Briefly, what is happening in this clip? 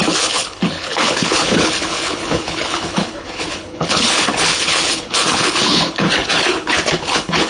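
Packaging crinkling and rustling as white foam and plastic wrapping is peeled open and cardboard inserts are handled in a box, with a few sharp knocks along the way.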